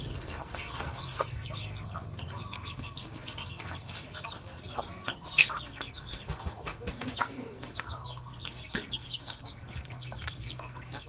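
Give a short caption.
Young chickens clucking and peeping while pecking at chopped greens in a tyre feeder, with many short, sharp pecking taps.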